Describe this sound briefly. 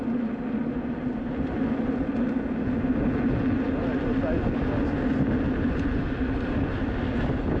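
Wind rushing over the microphone of a moving electric unicycle, a steady noise with a constant low hum underneath.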